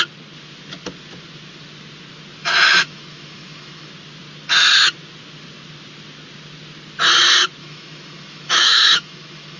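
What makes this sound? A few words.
barn owl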